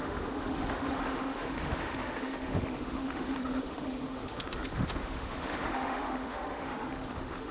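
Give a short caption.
Electric mountain bike ridden on a trail: a steady hum with tyre rolling noise and wind on the microphone.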